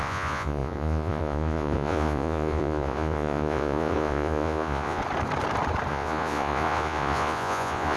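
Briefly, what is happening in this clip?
Wind buffeting the microphone and tyres running on a gravel road, heard from outside the window of a moving car.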